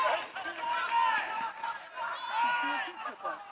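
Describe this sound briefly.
Shouting voices of footballers and onlookers carrying across an open pitch in several bursts.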